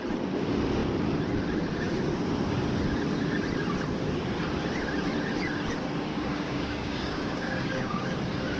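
Ocean surf breaking and washing over rocks, a steady rushing, with wind noise on the microphone.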